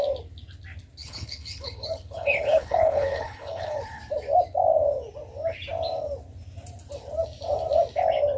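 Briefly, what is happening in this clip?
Several doves cooing over and over in rolling phrases, with small finches chirping higher up between them, over a faint low hum.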